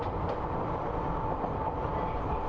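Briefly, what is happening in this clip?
Inside a Seibu 101-series resistance-controlled electric train's motor car running at steady speed. Steady rumble of wheels on rail with a steady whine from the traction motors and gears, and a few faint clicks over the rail joints.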